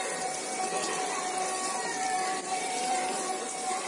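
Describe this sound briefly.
Water spraying steadily from several mounted fire hoses against a wall, with the steady hum of a water pump beneath it.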